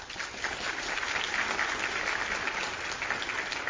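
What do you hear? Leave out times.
A crowd applauding.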